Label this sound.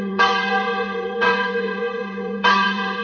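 church bell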